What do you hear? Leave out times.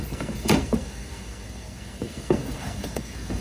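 Metal axle rod being fed through the hollow plastic body of a ride-on toy car: irregular scraping and knocking of metal on plastic.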